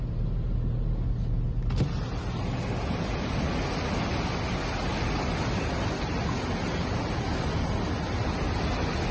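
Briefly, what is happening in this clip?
Low rumble of a vehicle driving through a flooded road, with wind buffeting the microphone.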